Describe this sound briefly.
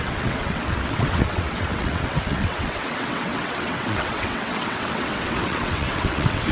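Shallow stony river running.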